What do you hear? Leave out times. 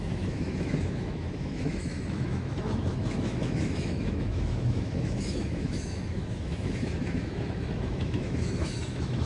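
Freight train's tank cars rolling past close by: a steady low rumble of wheels on rail, with irregular clicking and knocking as the wheels pass over rail joints.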